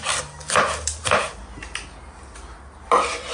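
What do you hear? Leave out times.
Kitchen knife chopping bell peppers on a wooden cutting board.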